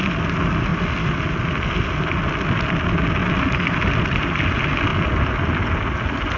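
Steady rumble and hiss of a bicycle riding along a sandy gravel road: tyres rolling over loose grit, with wind on the phone's microphone.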